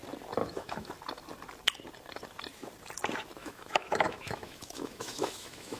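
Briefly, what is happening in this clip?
Close-miked ASMR eating sounds of chewing raw shrimp.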